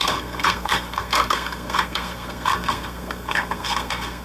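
Scissors snipping through a sheet of heat-transfer vinyl, a quick irregular run of short, crisp cuts.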